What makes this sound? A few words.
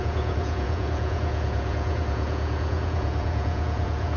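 truck engine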